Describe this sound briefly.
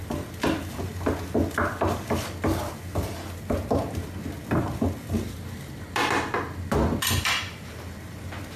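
Wooden spoon stirring and scraping tomato sauce in a non-stick frying pan.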